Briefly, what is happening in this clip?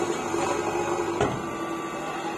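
JCB backhoe loader's diesel engine running steadily as it works the backhoe arm.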